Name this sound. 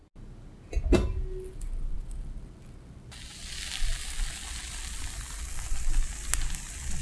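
frying pan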